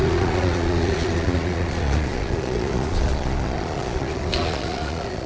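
Steady low rumble of a vehicle in motion, with a steady hum over it and a sharp click about four and a half seconds in.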